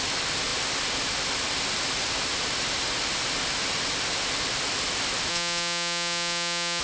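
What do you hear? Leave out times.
A pure 8461 Hz sine-wave test tone, a single very high-pitched steady whistle held unbroken at a constant level.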